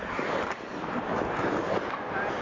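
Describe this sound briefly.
Hockey skates carving and scraping on the ice close to the net, with sharp clacks of sticks and pucks as shots come in on the goalie.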